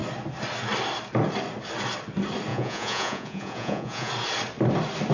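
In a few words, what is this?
woodworking hand tool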